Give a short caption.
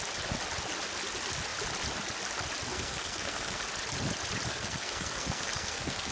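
Strong wind blowing over a field of silver grass: a steady rushing hiss.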